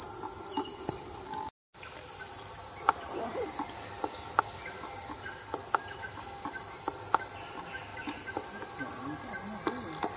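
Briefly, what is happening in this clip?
Steady high-pitched chorus of insects, a continuous shrill drone.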